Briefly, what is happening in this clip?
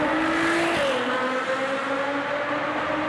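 Sports car engine accelerating hard inside a road tunnel. It opens with a rapid string of exhaust pops and crackles.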